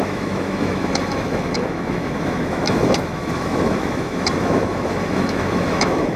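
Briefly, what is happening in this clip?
ATV engine running under way along a dirt trail, with wind buffeting the helmet microphone and scattered sharp clicks and knocks from the bumpy ride.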